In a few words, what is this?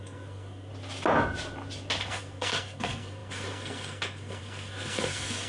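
glass bottle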